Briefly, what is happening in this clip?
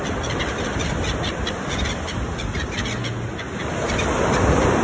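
A flock of gulls calling over the steady rush of surf breaking on a pebble beach.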